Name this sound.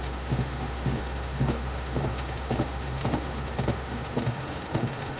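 bat rolling machine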